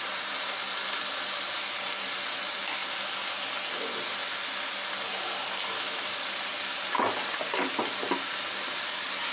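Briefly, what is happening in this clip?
Chopped vegetable quiche filling sizzling in a non-stick frying pan as it is stirred with a metal spoon.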